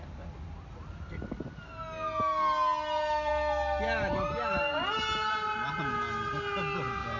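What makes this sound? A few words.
siren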